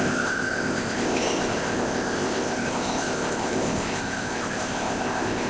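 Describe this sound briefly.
R-32 subway train with Westinghouse traction motors pulling out of the station and running past, a steady loud rumble of wheels on rail.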